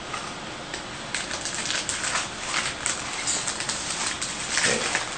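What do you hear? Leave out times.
Hands handling and opening a small cardboard accessory box.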